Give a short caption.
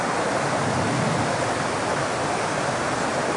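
A small forest creek running over rocks between snowy banks: a steady, even rushing of water.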